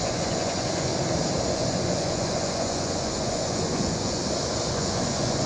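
A steady, high, hiss-like insect chorus, with a faint low rumble beneath it.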